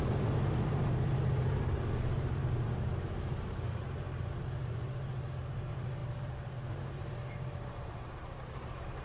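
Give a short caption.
Diesel locomotives of a multi-engine freight train pass close by at a level crossing, giving a loud, steady, low engine drone.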